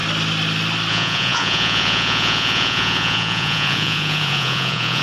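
John Deere 5036D tractor's three-cylinder diesel engine running hard while hitched to a loaded brick trolley, a tractor its owners say has no pulling power. About three and a half seconds in its pitch sags a little as the engine lugs.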